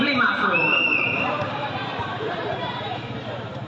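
Spectators' voices talking and calling out courtside, with one high held note about a second in.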